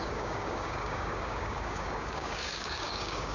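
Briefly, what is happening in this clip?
Steady rush of flowing river water, with a small bird chirping over and over in the background and a few brief rustles.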